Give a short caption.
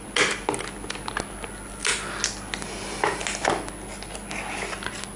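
A small cardboard phone box being handled and opened: several sharp taps and clicks as fingers grip it and knock it on the table, and a brief papery scrape as the lid slides up off the base.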